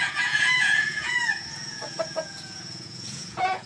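A gamefowl rooster crowing once, loud for about a second and a half and trailing off in a long falling note, followed by a few short clucks near the end.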